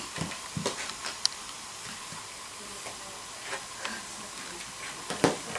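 Light, scattered taps and clicks of kittens' paws and claws scampering on tatami mats, the sharpest tap about five and a half seconds in.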